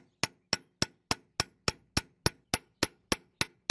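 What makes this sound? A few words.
hammer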